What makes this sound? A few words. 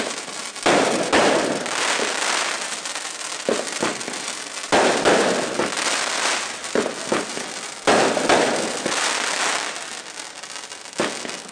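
fireworks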